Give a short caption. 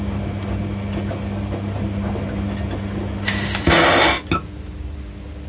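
Metal tools and fittings clinking and knocking irregularly through the first two-thirds, over a steady low hum.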